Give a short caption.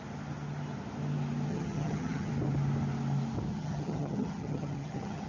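Road traffic.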